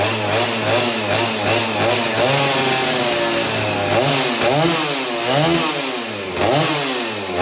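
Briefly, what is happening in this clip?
Stihl MS 290 two-stroke chainsaw running.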